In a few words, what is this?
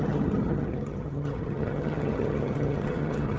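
rooster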